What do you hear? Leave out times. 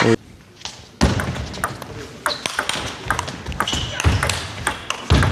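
Table tennis rally: a celluloid ball struck back and forth, sharp clicks off the bats and the table in quick succession.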